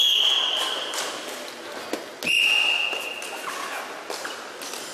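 A referee's whistle blown twice, two steady high blasts about a second long each, the first at the very start and the second about two and a half seconds in.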